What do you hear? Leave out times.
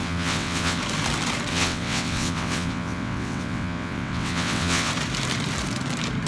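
Pan of vegetables simmering and sizzling in soy-sauce broth, with the crinkle and crackle of a plastic bag and dry egg noodles as the noodles are dropped in by hand. Over a steady low rumble.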